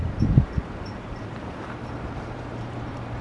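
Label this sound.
wind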